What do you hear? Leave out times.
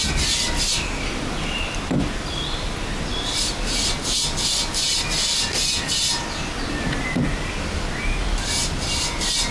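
A paintbrush stroking copper wash onto the unglazed surface of a ceramic moon jar.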